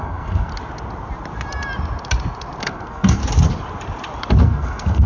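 Stunt scooter's wheels rolling and knocking on a skatepark ramp as the rider drops in, the heaviest knocks about three seconds in and again near the end. A short honking call sounds about two seconds in.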